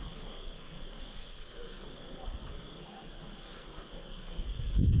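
Steady high-pitched chorus of insects, such as crickets, shrilling without a break. About four and a half seconds in, a short, loud, low rumble covers it for half a second.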